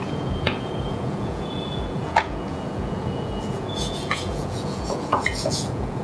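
Light knocks and clicks, a few with a brief high ring, from a rolling pin and hands working wheat parotta dough on a stone countertop, with a short stretch of scratchy rubbing partway through as the thin dough sheet is spread out by hand.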